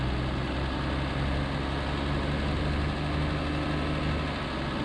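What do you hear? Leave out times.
1951 Studebaker Champion's flathead straight-six running through a makeshift exhaust with a Toyota Corolla muffler, held above idle so it runs steadily without surging.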